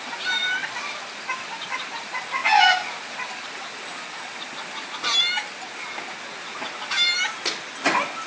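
About four short, faint animal calls, each under half a second and a couple of seconds apart, over a quiet background hiss, with a light knock near the end.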